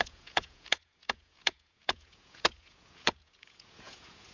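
Hatchet chopping into a wooden spoon-ladle blank held on a stump chopping block, about eight sharp strikes roughly half a second apart that stop about three seconds in. Each blow splits a chip off the blank as it is roughed out.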